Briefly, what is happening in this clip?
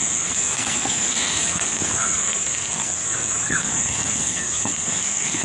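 Komodo dragons feeding together on a deer carcass: scattered soft knocks, rips and scuffs as they tear at the meat.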